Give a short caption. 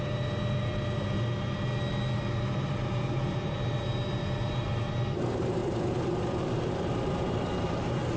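Helicopter engine and rotor running steadily.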